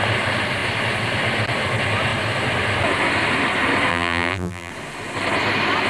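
Steady rushing hiss from the narrow-gauge steam tank locomotive U 43 while it takes water: water running from the water crane into its tank, mixed with steam venting from the engine. The noise drops away for under a second just before four and a half seconds in, then resumes.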